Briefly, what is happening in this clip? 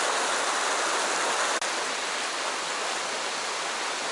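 Mountain stream rushing over rocks in shallow rapids, a steady rush of water.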